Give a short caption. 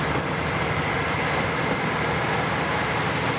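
KiHa 40 diesel railcar running along the line: steady diesel engine drone over wheel and rail noise.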